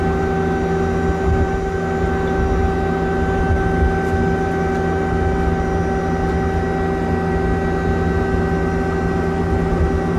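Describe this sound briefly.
Mazak Quick Turn Nexus 250-II CNC lathe running with a steady hum made of several held tones. The hum stays unchanged as the tailstock travels toward the chuck and back.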